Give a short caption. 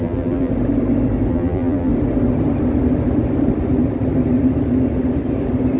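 Steady drone of a ship's machinery, engines and ventilation humming low and continuously, heard from on deck.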